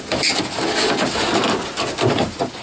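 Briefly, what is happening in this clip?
Hands handling and fastening a black electrical cable against a wall: rustling and rubbing with a few sharp clicks.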